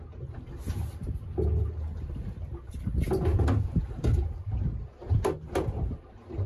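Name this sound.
wind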